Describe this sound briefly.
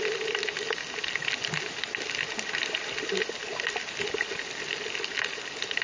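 Underwater ambience over a coral reef, heard through a submerged camera: a steady crackle of countless faint clicks.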